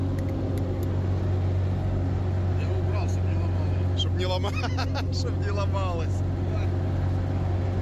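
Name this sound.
car interior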